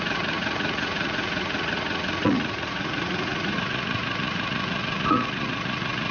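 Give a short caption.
Tractor engine idling steadily.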